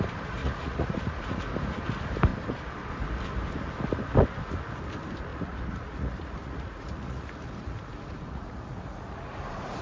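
Steady road and wind noise from a moving car, heard from inside the cabin, with wind buffeting the microphone. There are two sharp knocks, a small one about two and a half seconds in and a louder one about four and a half seconds in. A brief rushing swell comes near the end.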